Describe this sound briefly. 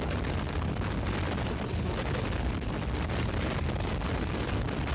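Loud, steady rush of wind and road noise from a vehicle travelling at speed, with wind buffeting the microphone over a low rumble of tyres and engine.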